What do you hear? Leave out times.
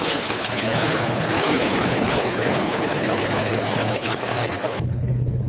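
Tank engine and running gear, a loud noisy rumble with scattered sharp clatter.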